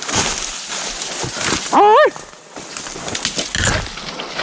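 A deer-drive hound gives one loud, short bark about two seconds in, over scattered clicks and rustling in the brush.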